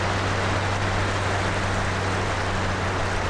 Piyale Paşa, Larnaka, Cyprus - Larnaca Beach Morning
Was recorded by Tascam iM2 with Iphone 4s in the morning by the sea.
25 February, ~12:00